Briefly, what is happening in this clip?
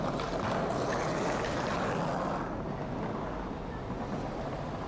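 Outdoor city street ambience.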